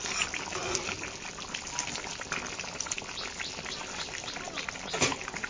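Chicken and potato curry simmering in a pan on the stove, bubbling and sizzling, with a ladle stirring through it. There is a sharper click near the end.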